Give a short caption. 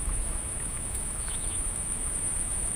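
Steady high-pitched insect drone from the swamp grass.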